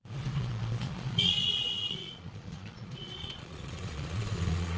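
Road traffic rumbling, with a vehicle horn honking for about a second, starting about one and a half seconds in, and a shorter, fainter toot about a second later.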